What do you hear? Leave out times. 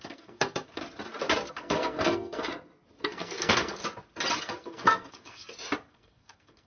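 Thin sheet-metal casing of an old water boiler being prised and scraped off with a blade: irregular bursts of metallic clanking, scraping and rattling, with short pauses between them.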